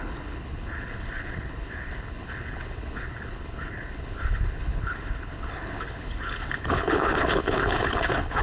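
A bird calling steadily in short repeated notes, about two a second. From about seven seconds in, a louder run of splashing and clatter as the landing net holding a thrashing flathead is lifted into the kayak.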